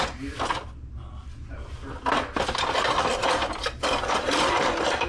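Knives and small metal odds and ends clinking and clattering in a box as a hand rummages through them, sparse at first and a busy rattle from about two seconds in.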